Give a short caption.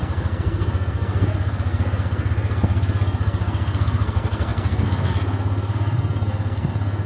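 Motorcycle engine running steadily as the bike rides along, heard from the pillion seat: a low hum with a fast, even pulse.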